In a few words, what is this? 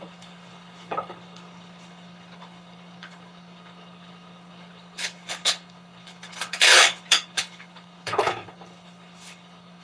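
handling objects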